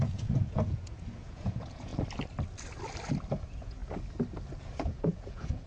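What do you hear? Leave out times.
Small wooden boat being poled through shallow flood water: irregular knocks and thuds from the plank deck and hull.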